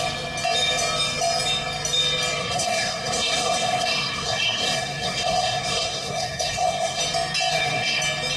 Düdingen, Switzerland - Cow Bells Schiffenensee Lake
Recorded with a pair of DPA 4060s and a Marantz PMD661
16 May 2017